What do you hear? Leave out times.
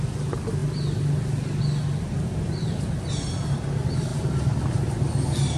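A motor engine running steadily at a low, even hum.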